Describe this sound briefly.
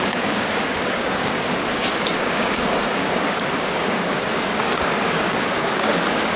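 Steady, even background hiss.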